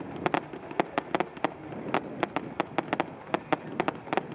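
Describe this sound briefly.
Fireworks display.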